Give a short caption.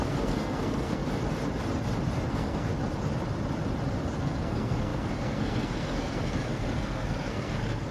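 Automatic car wash heard from inside the car.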